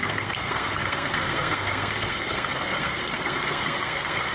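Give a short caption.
Steady falling rain, an even hiss that keeps up without a break.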